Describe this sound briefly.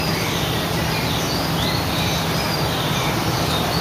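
Distant birdsong: a steady stream of short, high chirps and trills, over a low hum that comes and goes.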